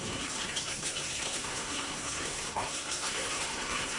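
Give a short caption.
Steady stream of water pouring from a drain valve held in a ceiling sprinkler outlet and splashing into a partly filled plastic trash can: the residual water is draining out of the shut-off sprinkler branch line.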